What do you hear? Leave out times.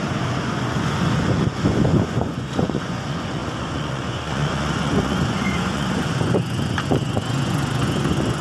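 A motorcycle on the move, heard through a phone's microphone.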